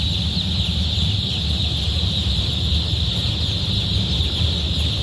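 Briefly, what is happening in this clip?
A large flock of day-old broiler chicks peeping all at once in a dense, steady high chorus, over a steady low rumble.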